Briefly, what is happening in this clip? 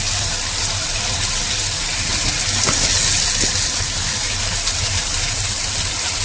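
Tomato masala and freshly added raw prawns sizzling steadily in a frying pan.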